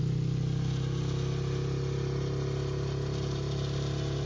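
A vehicle's engine running, heard from on board: a loud, steady drone that holds unchanged throughout.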